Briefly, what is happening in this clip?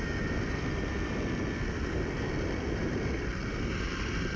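Wind rushing hard over a GoPro's microphone as it rides a zip line at speed, with a faint thin whine from the trolley's pulleys running along the steel cable, its pitch slowly falling as the ride slows toward the landing.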